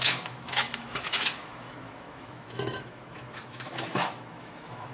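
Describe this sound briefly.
Small hand tools and a phone's removed back cover being set down on a silicone repair mat.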